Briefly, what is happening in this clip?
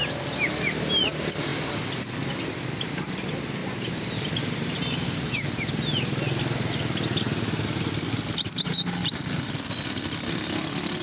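Many caged songbirds chirping and calling in short, quick, often down-slurred notes.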